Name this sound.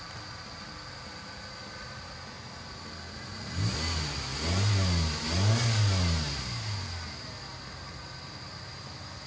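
car engine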